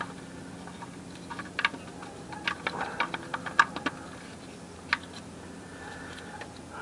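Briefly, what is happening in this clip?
Light rustling.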